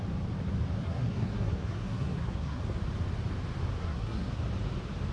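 Steady low rumble of outdoor background noise, with no clear events standing out.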